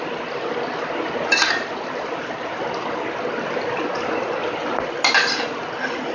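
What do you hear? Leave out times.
A steel ladle and a wooden spoon knocking and scraping against a metal cooking pot as yogurt is ladled into a thick curry and stirred: a handful of short sharp clicks.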